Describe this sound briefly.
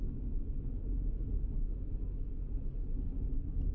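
A car driving along, giving a steady low rumble of engine and road noise with no change in pace.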